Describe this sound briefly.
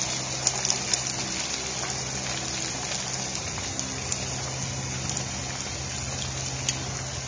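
Egg-and-corned-beef mixture frying in hot cooking oil in a pan.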